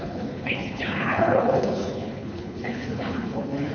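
Short spoken calls in a large echoing hall, loudest between about one and two seconds in, over footsteps and a dog's paws moving on the floor.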